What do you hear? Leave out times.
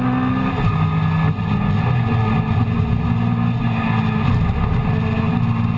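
Mini Miglia race car's A-series engine, heard from inside the cockpit, revving hard under racing load. Its pitch climbs and drops again and again through the gearchanges.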